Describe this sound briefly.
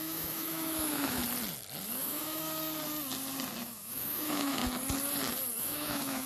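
Parkside PRT 550 A3 electric grass trimmer's 550-watt motor spinning its nylon line and cutting grass. The whine dips in pitch and recovers again and again as the line bites into the grass.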